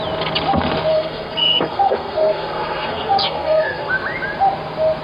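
Wild birds calling around the nest: short high whistled phrases, and a lower two-note call, the second note lower, repeating every second and a half or so. A single sharp knock comes about a second in.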